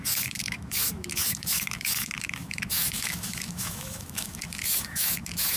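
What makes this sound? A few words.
spray can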